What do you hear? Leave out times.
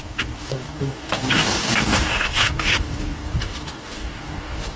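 German yellow jackets buzzing steadily around their exposed paper nest, a low continuous hum.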